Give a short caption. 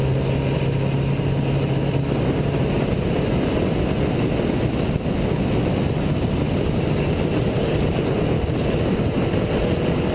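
Riley 12/4 Special's four-cylinder engine running hard at a steady speed, heard on board under a heavy rush of wind and road noise.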